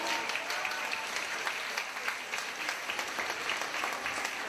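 Audience applauding: many hands clapping steadily throughout.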